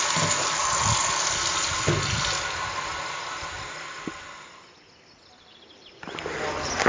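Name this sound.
water tap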